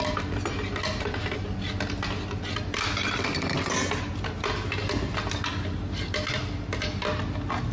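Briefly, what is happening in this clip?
Clinks and taps of kitchenware (a stainless-steel bowl and utensils knocking against a blender jar and a metal pot) while blended chili sauce is emptied and rinsed out of the jar with soy sauce.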